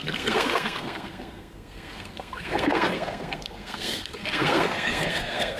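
A paddle sweeping and splashing through calm water as a packraft is paddled, roughly one stroke every two seconds.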